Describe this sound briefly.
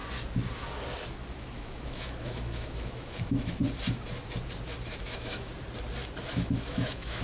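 Paintbrush bristles brushing paint onto a wooden chair in a run of short, scratchy strokes.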